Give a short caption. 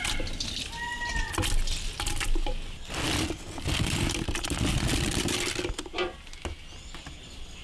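Scattered knocks and soft thuds as pieces of blanched pork and fried meatballs go into a glazed clay jar.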